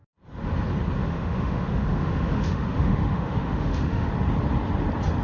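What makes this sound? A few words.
car wind noise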